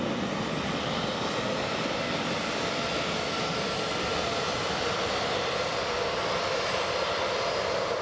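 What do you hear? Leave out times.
Boeing 737-800's CFM56-7B turbofan engines running at taxi power as the jet rolls past on the ground: a steady whine with several held tones over a low rumble.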